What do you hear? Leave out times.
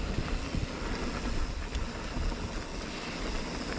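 Wind buffeting the microphone of a camera riding along on a mountain bike descending a trail, with tyre and rattle noise from the bike underneath, unsteady throughout.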